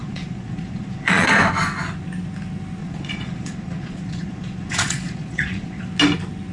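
Dishes and utensils clattering on a tabletop: one loud clatter about a second in, then a few lighter clinks and taps.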